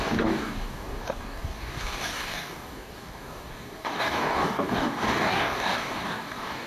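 The contents of a plastic sack being poured into a steel wheelbarrow: a rushing hiss that swells about three and a half seconds in and then tails off, with a couple of sharp knocks from the sack and barrow before it.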